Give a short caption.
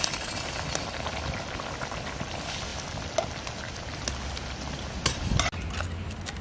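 Fish curry simmering in a metal pot over a wood fire: a faint, steady bubbling hiss with scattered small crackles.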